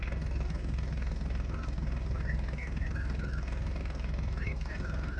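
Tractor engine running steadily at idle, a low, even chugging.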